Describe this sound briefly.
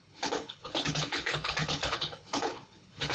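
Commodore VIC-20 keyboard being typed on, keys clicking in quick runs with short pauses between them.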